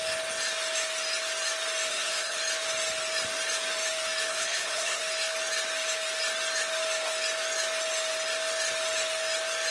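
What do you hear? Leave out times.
Cormorant CR600 gas coffee roaster running mid-roast: coffee beans tumbling in the rotating drum give a steady rasping rush, with the roaster's fan and a steady hum underneath. The roast is in the Maillard stage, before first crack.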